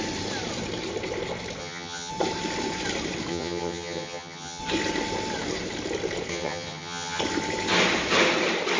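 GZL-80 twin magnetic pump liquid filler running automatic fill cycles, about one every two and a half seconds. Each cycle starts with a click and a short tone as the pumps switch on, then pump hum and liquid rushing through the tubes and out of the nozzles. The rushing grows louder near the end.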